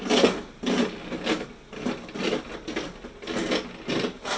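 Small meltybrain combat robot driving in tank mode across a plywood arena floor: its drive motors pulse in short bursts while the wheels and body scuff on the wood. The bursts come in a quick, uneven run, two or three a second.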